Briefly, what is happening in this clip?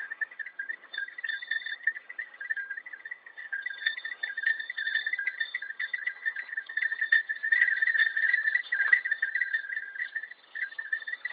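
Small bells on the collars of Segugio hare hounds jingling and clanking without a break as the dogs push through dry brush searching for scent.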